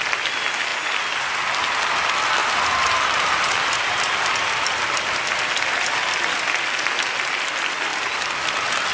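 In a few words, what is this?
crowd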